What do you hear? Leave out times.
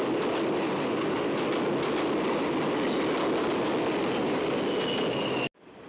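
New York City subway train approaching and running past on elevated track, its steel wheels clattering over the rail joints and building to a steady loud rumble.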